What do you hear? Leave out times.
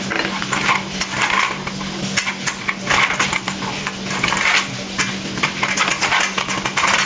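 Pinhão, the hard-shelled seeds of the Brazilian Paraná pine, clattering against a stainless-steel colander as a hand stirs and picks through them: a dense, irregular run of clicks and knocks. A steady low hum lies underneath.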